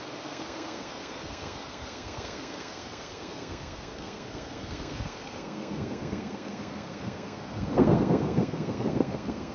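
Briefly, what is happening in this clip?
Wind rushing over the microphone in a steady noisy hiss.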